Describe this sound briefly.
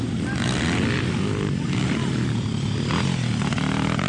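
Motocross dirt bike engines revving on a dirt track, their pitch rising and falling several times as the riders open and close the throttle through the turns.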